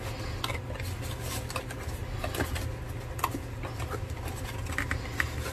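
Soft taps and light scraping of handmade paper mini books being slid one by one into a small paper bookcase, a few faint clicks scattered through, over a steady low hum.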